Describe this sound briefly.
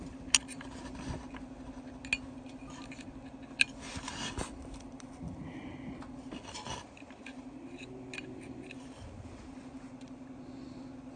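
Opened Seagate Cheetah 15K.7 hard drive spinning its platters at 15,000 rpm: a steady hum over a faint rush of air.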